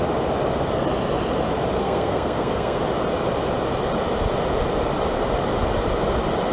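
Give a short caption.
Steady rushing roar of water pouring through the spillway under the bridge, even and unbroken.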